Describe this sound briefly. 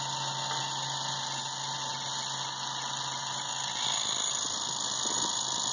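Electric motor belt-driving a car alternator, running steadily with a constant high-pitched whine over a low hum. The alternator is being spun to charge the rig's battery.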